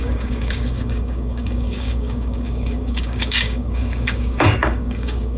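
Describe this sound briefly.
Chef's knife on a wooden cutting board while garlic cloves are peeled and trimmed: scattered sharp taps and knocks, about ten in all.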